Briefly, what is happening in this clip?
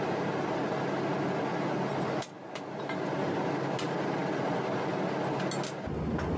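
Light metal clinks and rattles of tools and bolts as a heavy steel angle-iron plate is unbolted from a winch, over a steady background hiss.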